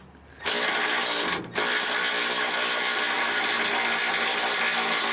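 A power tool drives the forcing screw of a torsion bar unloading tool, loading up the torsion bar so the adjuster bolt hole clears. It runs about a second, pauses briefly, then runs steadily with a buzzing whine for the rest of the time.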